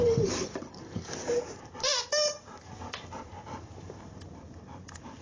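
Bernese mountain dog whining: short, high-pitched wavering whines, the clearest about two seconds in.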